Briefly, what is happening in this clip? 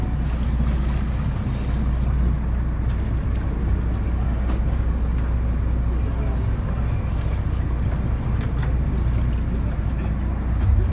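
Steady low hum of a boat's engine running, with a few faint scattered clicks and knocks.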